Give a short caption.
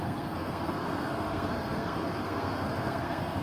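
Airbus A330-900's Rolls-Royce Trent 7000 turbofans running at taxi power: a steady jet rush with a constant whine held on one note.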